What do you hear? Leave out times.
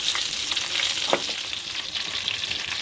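Food frying in hot oil, sizzling.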